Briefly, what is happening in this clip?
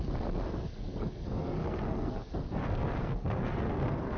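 Strasburg Rail Road train running along, loud and steady, heavily buffeted by wind on the microphone.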